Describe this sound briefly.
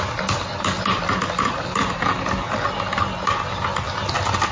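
A mini makeup-brush washing machine runs with a brush standing in its soapy tub: a steady small-motor hum under a fast, uneven clicking rattle.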